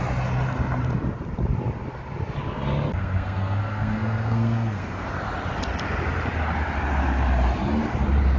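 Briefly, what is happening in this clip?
Sports car engines accelerating along a road, their notes rising and falling as they pass.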